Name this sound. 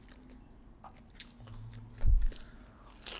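chewing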